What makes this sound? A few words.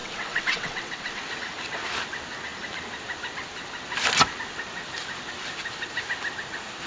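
insects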